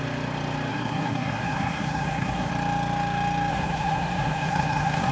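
Pump running steadily, drawing waste engine oil out of a diesel locomotive's grease pan. It makes an even mechanical hum with a whine that grows clearer about one and a half seconds in.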